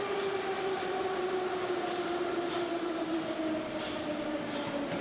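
Moscow Metro train pulling into the station, its electric traction motors giving a whine that falls steadily in pitch as the train slows, over a rushing rumble of wheels and air.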